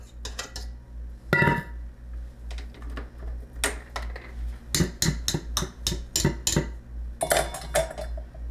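Stainless steel stand-mixer bowl and wire whisk clanking and tapping: one ringing knock about one and a half seconds in, a quick run of sharp metal taps later on, and a short clatter near the end. A steady low hum runs underneath.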